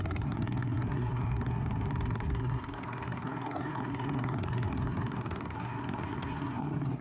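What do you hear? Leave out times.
Tractor engine running steadily throughout, its pitch shifting slightly.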